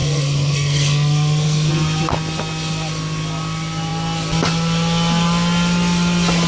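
Two sharp clacks of slate pieces knocking together, a couple of seconds apart, over a steady low mechanical hum.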